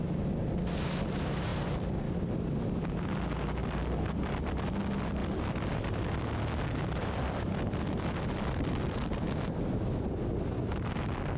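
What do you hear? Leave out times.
Indian Scout Sixty V-twin motorcycle engine running on the road, heard with heavy wind noise on the microphone.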